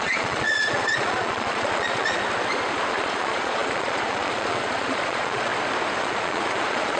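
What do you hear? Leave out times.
Shallow stream running over rocks, a steady rush of water.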